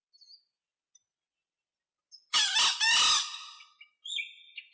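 A male green junglefowl crows once, about two and a half seconds in: a loud, short call in three quick parts, the last part drawn out and fading. A few short high chirps follow near the end.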